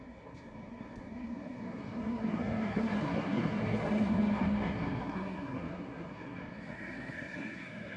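ICE high-speed train rolling into the platform, its rumble building to a peak as the front of the train goes by, then easing as the cars slide past. A high squeal sets in near the end as it slows.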